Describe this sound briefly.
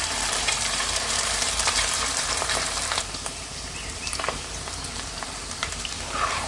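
Battered, marinated chicken pieces deep-frying in medium-hot oil in a kadai: a steady sizzle with scattered sharp pops.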